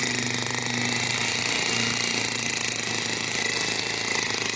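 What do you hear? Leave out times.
Generic electric demolition hammer (jackhammer) running continuously, its chisel pounding and breaking up a concrete curb.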